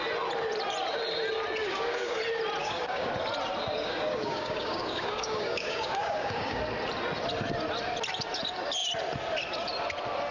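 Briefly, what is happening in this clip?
Live basketball game sound in a large gym: a ball bouncing on the court, sneakers squeaking in several short high squeals, and players and spectators talking.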